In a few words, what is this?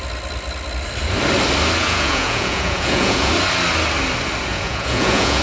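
car engine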